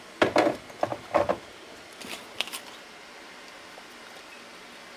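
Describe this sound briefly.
Cookware and utensils being handled: scattered light clicks and clinks.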